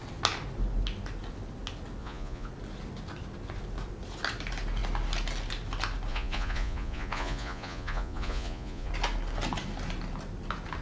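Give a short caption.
Folded origami paper crackling and crinkling as a creased unit is pressed and collapsed into shape by hand.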